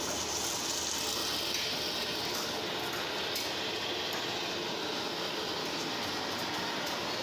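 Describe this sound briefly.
Gas blowtorch fed from a cylinder, burning with a steady rushing hiss as its flame singes a plucked chicken.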